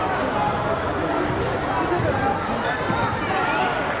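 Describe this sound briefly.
Basketball game sound in a school gym.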